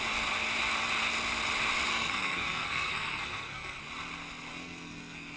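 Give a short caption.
Quad ATV engine running as it rides a gravel trail, its pitch dropping and rising several times with throttle and gear changes.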